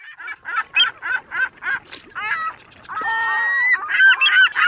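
A sharp click, then repeated honking bird calls, several a second, with one longer held call about three seconds in and denser overlapping calls near the end.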